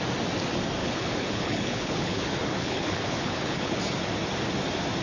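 Fast-flowing river rushing: a steady, loud wash of water noise with no breaks.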